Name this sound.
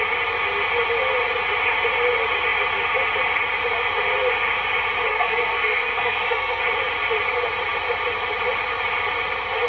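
CB radio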